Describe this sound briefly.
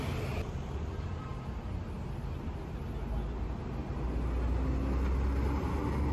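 Three-axle double-decker bus engines running as the buses turn and pull away, over steady city traffic rumble.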